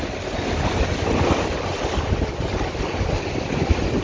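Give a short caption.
Small sea waves washing and splashing against shoreline rocks, with wind buffeting the microphone.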